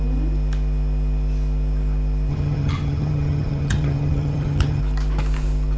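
Steady low electrical mains hum, with several short, sharp clicks of a computer mouse scattered through it.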